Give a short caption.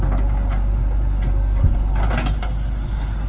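Kirloskar-engined JCB 3DX backhoe loader's diesel engine running steadily under load as the backhoe digs and loads soil.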